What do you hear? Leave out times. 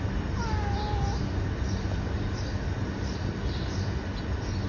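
Outdoor street ambience.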